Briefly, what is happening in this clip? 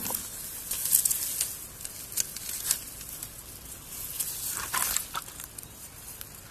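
Irregular rustling and crackling of dry grass and leaves close to the microphone, with scattered short taps and scrapes.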